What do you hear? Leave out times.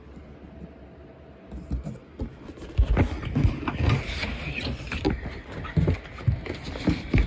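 Handling noise from unpacking a used pachislot machine: cardboard box and packing scraping and rustling, with repeated knocks and bumps against the cabinet.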